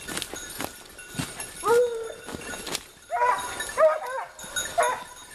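A pack of white hunting hounds giving tongue in short bays while working a scent line: one cry about one and a half seconds in, a quick run of several cries a little later, and another near the end, with light crackling between the cries.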